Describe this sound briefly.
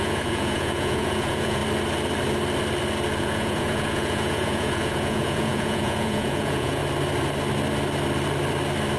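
Piper J3 Cub's engine and propeller running steadily in flight, a constant drone with no change in pitch, over a broad rush of air.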